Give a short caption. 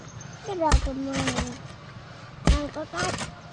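Metal hoe blade chopping into loose soil: about six sharp strikes at uneven intervals.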